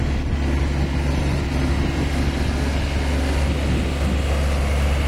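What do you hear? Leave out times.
Kubota Aste A-13 compact tractor's diesel engine running at a steady, even note while the tractor is driven slowly.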